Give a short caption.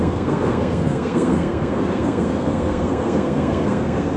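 Minsk Metro train running at speed through a tunnel, heard from inside the car: a loud, steady rumble of wheels on rail and traction motors, with a constant hum running through it.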